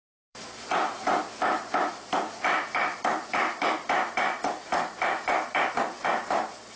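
Large kitchen knife chopping raw meat on a wooden block, mincing it by hand. The chops are even and ringing, about three a second, starting about half a second in and stopping shortly before the end.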